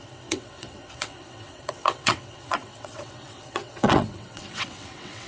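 Scattered light clicks and taps from hands and a metal tool working around a plastic brake master cylinder reservoir, with one louder thump a little past halfway.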